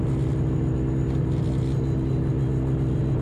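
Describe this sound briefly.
Aerolite 103 ultralight's engine and propeller running at low power while the aircraft rolls along the runway.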